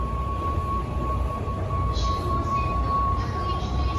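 Busy train-station ambience heard from a descending escalator: a steady low rumble with a constant high-pitched tone running through it. From about halfway in there are short hissy scuffs.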